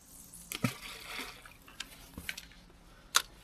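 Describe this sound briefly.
A few sharp clicks and knocks of a fishing rod and reel being handled and set down on a rod rest.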